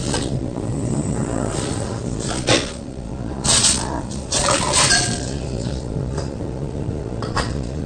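A metal kitchen utensil clinking and scraping against an aluminium baking tray: a few sharp knocks and short scrapes, the loudest from about two to five seconds in. A low steady hum runs underneath.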